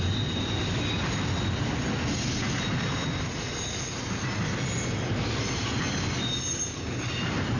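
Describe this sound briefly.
Double-stack intermodal freight cars rolling past.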